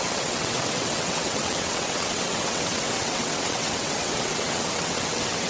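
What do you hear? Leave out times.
Whitewater rapids of the Chiani river: fast, torrential river water rushing over rocks in a steady, unbroken wash of noise.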